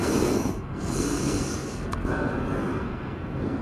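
Wind rumbling on the microphone, with two breaths close to the mic in the first two seconds.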